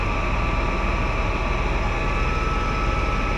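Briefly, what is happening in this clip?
Helicopter in flight heard from inside the cabin: a steady, loud drone of rotor and turbine engine with high, steady whining tones.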